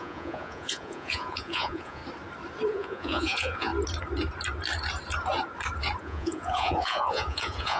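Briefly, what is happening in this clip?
A man chewing food close to a clip-on microphone, with many short wet clicks and smacks.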